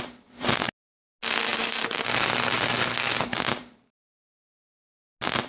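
Bursts of crackling static: two short bursts, then a longer crackling stretch of a couple of seconds, then one more short burst near the end, with dead silence between them.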